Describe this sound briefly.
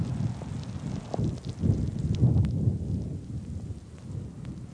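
Thunderstorm.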